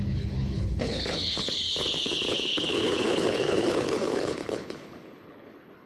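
Fireworks going off: a rapid run of bangs and crackling with a loud whistling hiss that falls slightly in pitch. About half a second in, this replaces a steady low hum. The sound fades away over the last two seconds.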